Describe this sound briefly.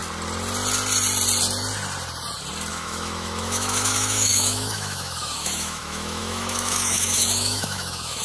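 Petrol brush cutter, its blade fitted with a steel frame for harvesting rice, running steadily as it cuts standing rice stalks.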